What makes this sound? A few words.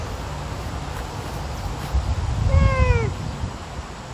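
cat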